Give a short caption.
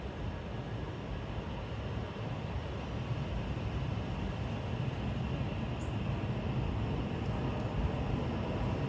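Shinkansen train running: a steady rumble and rushing noise that grows gradually louder.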